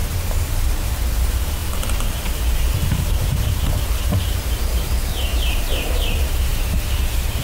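A few scattered computer keyboard key taps over a steady low hum, with a short run of high chirps about five to six seconds in.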